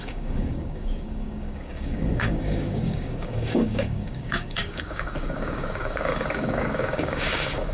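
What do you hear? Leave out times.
Scattered light clicks and taps from a fluted plastic pastry mould being pressed and handled on a granite worktop.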